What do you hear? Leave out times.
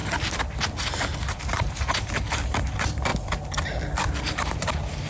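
Small knife scraping and cutting soil off a freshly picked bolete mushroom: a run of irregular short scrapes and sharp clicks.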